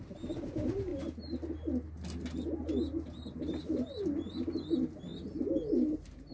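Domestic pigeons cooing: several birds overlapping in a continuous run of low, rolling coos, with short faint high chirps scattered throughout.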